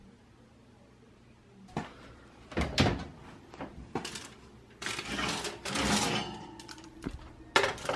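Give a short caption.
Oven door and a foil-lined metal pan of baked pastries being taken out of an electric oven and set down on the stovetop: a string of knocks and clatters with scraping and rustling foil.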